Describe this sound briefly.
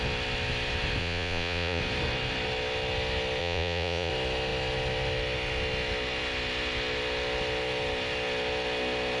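Honda GX50 air-cooled 50cc four-stroke outboard running under way on a kayak.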